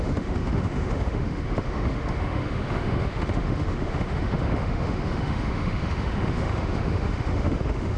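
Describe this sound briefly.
Royal Enfield Interceptor 650's parallel-twin engine idling.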